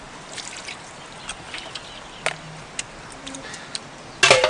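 Sounds of eating: chewing and scattered small clicks of a spoon in a ceramic bowl of fish paste sauce, with one short, loud, sharp sound near the end.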